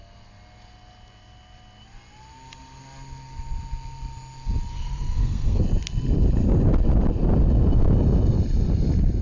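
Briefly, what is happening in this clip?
Electric motor and propeller of a 1400 mm RC Cessna 182 model spinning up.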